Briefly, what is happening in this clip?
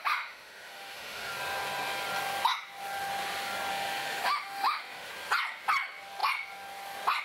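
Hair dryer blowing with a steady whir and a held whine.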